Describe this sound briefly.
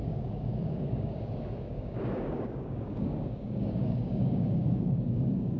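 Thunderstorm ambience: a continuous low rumble of thunder that slowly swells in loudness.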